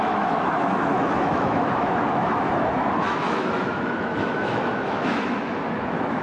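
Loud, steady street traffic noise, with a fire engine's siren faintly rising in pitch from about two and a half seconds in, holding briefly, then fading.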